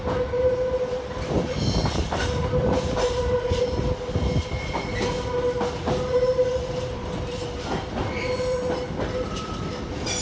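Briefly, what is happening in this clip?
Container wagons of an intermodal freight train rolling by with a constant rumble and wheel noise.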